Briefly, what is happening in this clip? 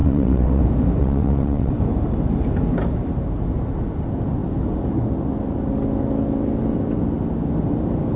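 Patrol car cabin noise at very high speed: a dense, loud low rumble of engine, tyres and wind that eases a little as the car slows.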